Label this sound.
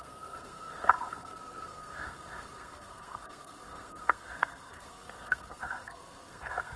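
water splashing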